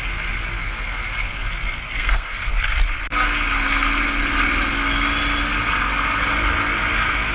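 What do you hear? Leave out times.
Royal Enfield Thunderbird's single-cylinder engine running on the move, with steady wind rush on the microphone.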